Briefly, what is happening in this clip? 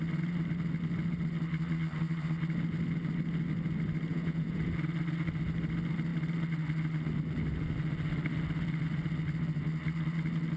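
Onboard sound of an FPV tricopter in flight: its three brushless motors and propellers give a steady, loud hum with a rough, gusty rumble of wind on the camera's microphone underneath.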